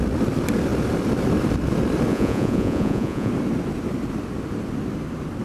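Suzuki DR650 single-cylinder engine running at road speed, heard through heavy wind rush on a helmet-mounted microphone, easing gradually quieter in the last few seconds.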